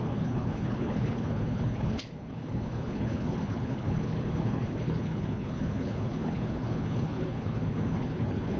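Steady mechanical hum and rush of a dye tank loading and agitating machine's electric gearmotors running as the basket goes down into the dye. A sharp click about one and a half seconds in, and the noise dips briefly right after it.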